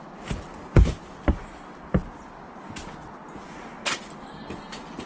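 Footsteps of a person walking on a paved trail path: several uneven steps, the loudest about a second in, over a steady outdoor hiss.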